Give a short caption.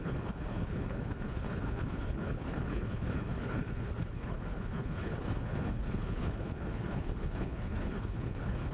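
Honda CG Titan's single-cylinder four-stroke engine running at a steady cruise on the highway, with wind rushing over the helmet-mounted camera's microphone.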